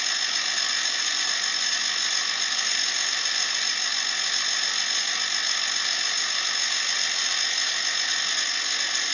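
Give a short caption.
PM25-MV CNC milling machine with an end mill cutting a pocket in aluminum: a steady high-pitched whine of several tones over the noise of the cut.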